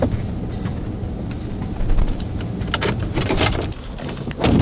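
Steady low rumble of a Ford F-150 heard from inside the cab while driving, with a few light knocks. Near the end the truck's door gives one loud clunk as it is worked by hand.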